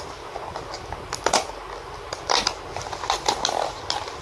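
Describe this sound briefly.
A toy surprise can being opened by hand: sharp clicks and crackles of its lid and packaging, with crinkling.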